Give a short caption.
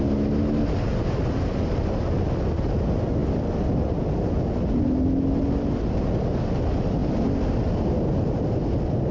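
Supermoto motorcycle engine accelerating in several pulls, its pitch rising through each gear with shifts between, over a steady rush of wind noise on the microphone from riding speed.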